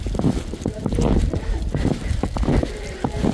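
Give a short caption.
Footsteps crunching through fresh snow at a steady walking pace, each step a short crunch, over a low rumble.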